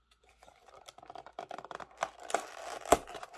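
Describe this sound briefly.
Cardboard box and clear plastic packaging being handled and opened.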